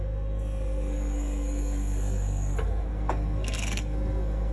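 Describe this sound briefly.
Bobcat skid steer's diesel engine running steadily just after starting, a loud low drone.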